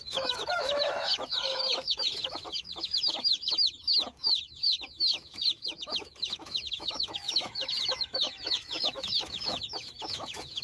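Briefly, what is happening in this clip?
A brood of newly hatched chicks peeping rapidly and without a break, a dense chorus of high cheeps.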